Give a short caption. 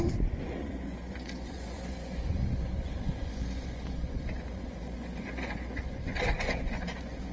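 Hydraulic excavator running with a steady low engine rumble.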